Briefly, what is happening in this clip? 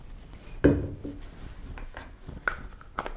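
A plastic So Slime cup, holding the wet slime powder, being handled in the hands: a series of light knocks and clicks.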